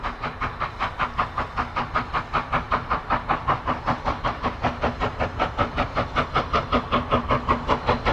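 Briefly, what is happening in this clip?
Steam locomotive hauling a passenger train approaching.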